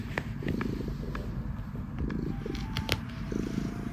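Domestic cat purring while being stroked, a low rumble that swells and eases in rhythm with its breathing, with a few faint clicks over it.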